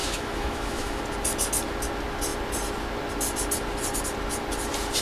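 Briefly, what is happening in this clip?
Marker writing on a card in many short, quick strokes, over a steady low hum.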